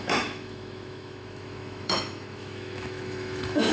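Three sharp clinks, two close together at the start and one about two seconds in, then plastic packaging crinkling near the end as a hand goes into a bag of shredded mozzarella. A steady low hum runs underneath.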